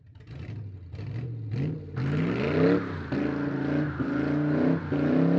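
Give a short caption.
1929 Ford Model A gasser doing a burnout.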